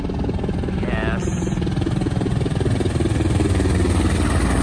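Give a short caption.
Helicopter flying low and approaching overhead, its rotor chop growing steadily louder.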